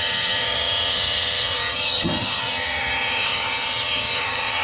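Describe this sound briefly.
Corded electric hair trimmer buzzing steadily while cutting a child's short hair.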